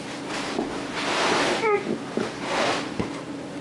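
Foil booster-pack wrapper crackling as it is torn open and handled, in two rustling stretches with a few sharp clicks, and a brief pitched squeak about halfway through.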